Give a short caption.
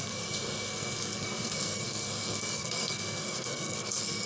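Bacon frying in a nonstick skillet.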